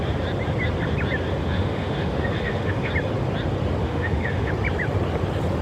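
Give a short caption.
Frogs calling in a flooded rice paddy.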